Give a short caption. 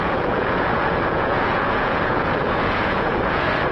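Racing quadcopter's four Sunnysky 2204 brushless motors and propellers, heard close from the onboard camera.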